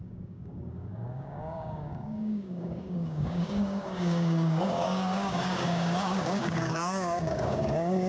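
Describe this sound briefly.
Rally car engine at high revs on a loose gravel surface, the note climbing and dropping again and again with gear changes and throttle lifts, over the hiss of tyres spraying gravel.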